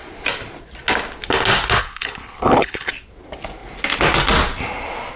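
Fresh garlic clove being peeled by hand, its dry papery skin crackling and tearing in two short bursts of rapid clicks.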